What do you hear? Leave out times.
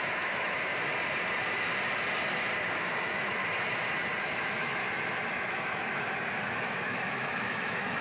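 Handheld gas torch running at full flame, a loud steady rushing hiss, as it is played over a tray of pyrolyzed BGA/RAM chips to burn off the black residue left on them.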